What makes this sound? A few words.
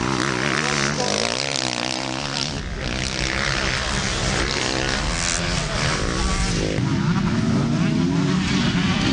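motorcycle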